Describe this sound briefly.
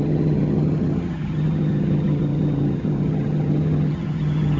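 Harley-Davidson V-Rod Muscle's liquid-cooled V-twin running through Vance & Hines slip-on exhausts with the catalytic converters removed, at riding speed.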